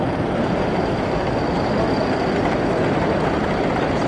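Steady background din of a busy exhibition hall: crowd hubbub and general hall noise, with a faint high steady tone running through it.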